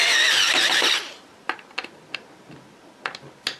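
Handheld power drill driving a wood screw into a pine board, the motor whirring with its pitch sagging under load, stopping about a second in. A few light clicks and taps follow.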